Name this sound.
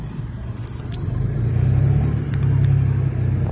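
rumble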